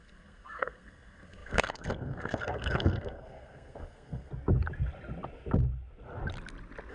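Kayak capsizing in an Eskimo roll. Water splashes over the bow-mounted camera about one and a half seconds in, followed by irregular, muffled sloshing and rushing of water while the microphone is under the surface.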